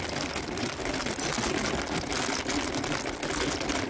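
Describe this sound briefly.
Powered wheelchair running across a rough lawn, a steady motor whir with wheel rumble.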